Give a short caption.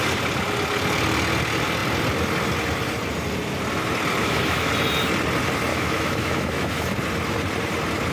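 Mahindra Arjun 605 DI tractor's turbocharged four-cylinder diesel engine running steadily while driving along the road, heard from the driver's seat.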